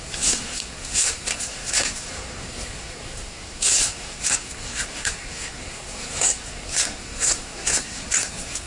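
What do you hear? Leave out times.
Irregular scrapes and clicks of snakehead fish being scaled and cut against a boti blade, a curved blade fixed upright on a footboard.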